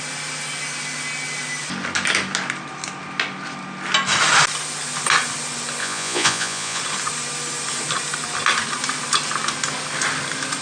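Light metal clicks, clinks and short rattles of parts and brackets being handled and fitted into a sheet-steel amplifier chassis. Two sharper clicks stand out, about four and a half and eight and a half seconds in.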